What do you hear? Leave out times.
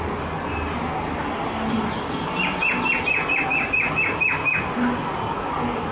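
A bird chirping.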